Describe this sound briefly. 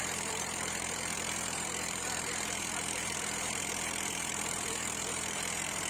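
Farm tractor's diesel engine running steadily at a constant pitch, heard close to the exhaust stack, while it pulls a rotavator through the field.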